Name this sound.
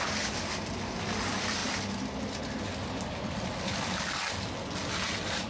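hiss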